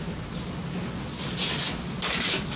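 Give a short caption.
Sheet of origami paper being folded and creased by hand.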